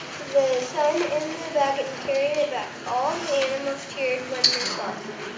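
A child's high voice speaking in short phrases, reading lines aloud, with a brief click a little before the end.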